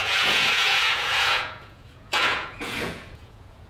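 A standing seam metal panel sliding and scraping across the snap table's metal bed, then two short knocks as it is handled and set in place.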